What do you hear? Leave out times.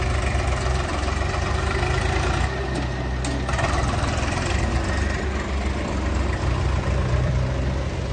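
Diesel engines of a JCB backhoe loader and a farm tractor running steadily at idle.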